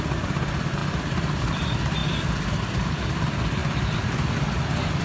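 A small engine running steadily with a low, even drone.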